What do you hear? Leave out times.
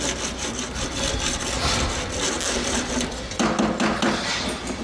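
Construction-site hammering.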